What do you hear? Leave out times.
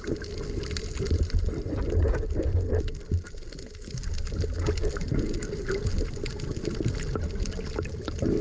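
Water sloshing and gurgling close to the microphone, with scattered knocks and bumps throughout.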